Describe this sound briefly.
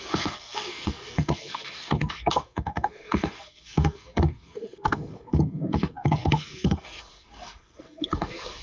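Irregular knocks, clicks and rustling handling noise picked up by an open microphone on a video call.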